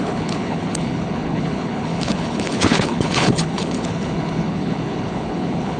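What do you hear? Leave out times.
Handling noise.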